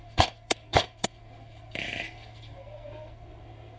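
Four sharp airsoft rifle shots in quick succession within about a second, then a short hiss about two seconds in.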